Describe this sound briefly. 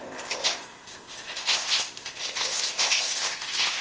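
Gift wrapping paper being torn and crinkled off a small box, in a run of irregular rips and rustles.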